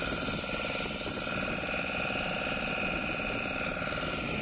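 A motor launch's engine running steadily with a fast, even beat, heard from on board the moving boat.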